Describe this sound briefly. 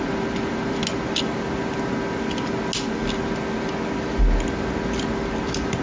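Sparse, irregular small metallic clicks of a dimple pick and tension wrench working the pin-in-pin dimple pins of a Mul-T-Lock C-13 padlock.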